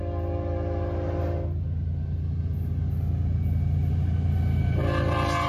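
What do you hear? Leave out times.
BNSF freight train's diesel locomotives approaching over the rumble of their engines, which grows louder as they draw near.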